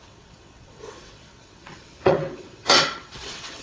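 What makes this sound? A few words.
plate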